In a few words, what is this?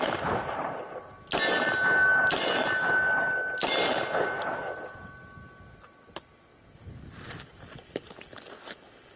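revolver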